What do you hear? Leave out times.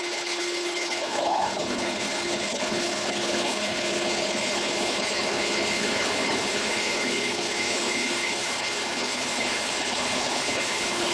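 Planer thicknesser running in surface-planing mode, its cutter block taking shallow cuts off a sapele board pushed across the bed: a loud, steady machine whine with cutting noise.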